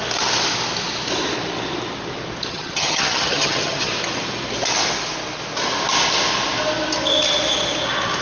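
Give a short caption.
Badminton rackets hitting a shuttlecock in a rally.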